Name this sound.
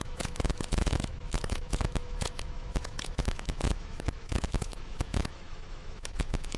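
crackling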